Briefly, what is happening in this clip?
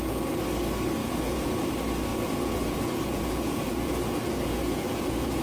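A steady electrical hum and whir from kitchen appliances.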